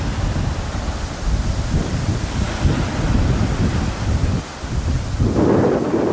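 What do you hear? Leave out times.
Strong wind buffeting the microphone in uneven low rumbles, over the rush of choppy waves washing against the shore rocks.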